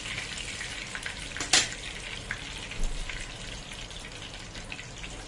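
Hot oil sizzling and crackling in a frying pan as breadcrumb-coated chicken skewers drain on a wire skimmer above it, with a sharp click about one and a half seconds in and a soft knock a second later.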